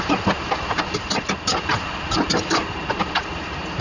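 Spatula stirring chicken livers in sour cream in a nonstick frying pan: many quick, irregular knocks and scrapes against the pan.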